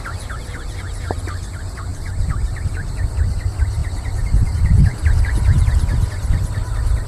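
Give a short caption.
Wind buffeting the microphone in uneven gusts.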